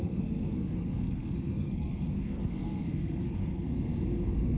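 Boeing 737-800's CFM56-7B jet engines spooling up at the start of the takeoff roll, heard from inside the cabin: a steady low rumble that grows louder toward the end.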